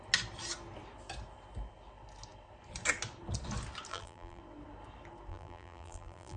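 Metal spoon scraping and clinking against a stainless steel pot, with small wet splashes, as congealed beef fat is lifted off chilled bulalo broth. Sharp clicks come at irregular moments, a few of them close together about three seconds in.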